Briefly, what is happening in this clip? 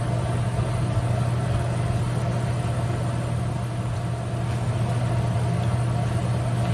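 Steady low machine hum over a faint even hiss in a kitchen.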